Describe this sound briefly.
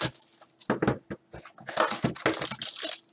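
Hands unwrapping and opening a cardboard trading-card box and handling the foil-wrapped pack inside: a string of clicks, rustles and plastic crinkles.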